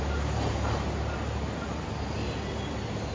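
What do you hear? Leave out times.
JR East HB-E210 diesel-hybrid trains.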